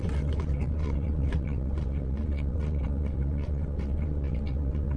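Chewing a crispy breaded buffalo chicken tender: many small, irregular crunches over a steady low hum in the car cabin.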